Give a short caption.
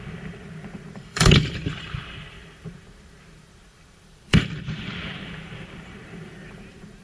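Aerial firework shells bursting.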